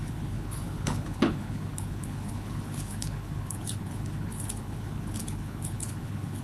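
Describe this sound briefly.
Soft, faint squishing of oiled hands pressing and rolling sticky mashed plantain dough.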